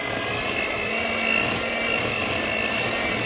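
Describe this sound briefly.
Moulinex electric hand mixer running steadily, its beaters whipping butter and powdered sugar into a cake batter in a glass bowl.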